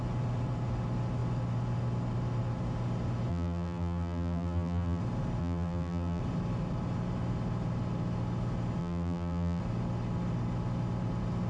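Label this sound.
aircraft engine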